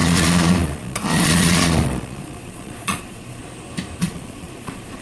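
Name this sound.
metal file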